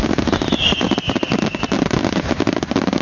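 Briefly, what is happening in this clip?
Fireworks display at full intensity: aerial shells bursting in rapid, overlapping succession, a continuous barrage of bangs and crackle.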